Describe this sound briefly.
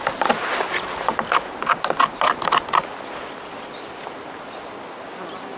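Knife carving a notch into a wooden pole.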